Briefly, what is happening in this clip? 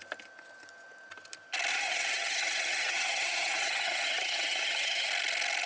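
Hand tools working cypress wood.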